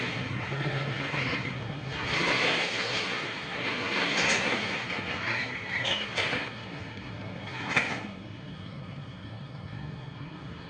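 Manually operated steel roll-up door rattling as it is pushed up and rolls into its housing, in uneven surges, with a sharp knock about seven and a half seconds in; after that only a quieter steady background remains.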